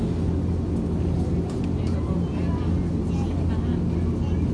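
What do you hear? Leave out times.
Steady low drone inside the cabin of an Airbus A330neo on the ground, an even hum from the aircraft's engines and air systems, with a few faint clicks and faint cabin voices underneath.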